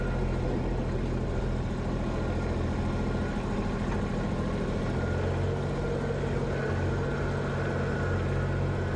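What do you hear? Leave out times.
Kubota BX25 compact tractor's three-cylinder diesel engine running steadily while the tractor drives with a loaded front bucket.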